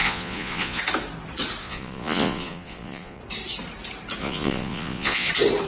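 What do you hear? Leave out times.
Badminton racket being strung on a stringing machine: irregular clicks and knocks of clamps, the tensioner and string being pulled through and snapped across the frame, with a short high beep a few times.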